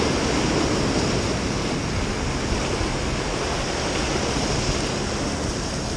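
Ocean surf washing steadily against rocks, with wind rumbling on the microphone.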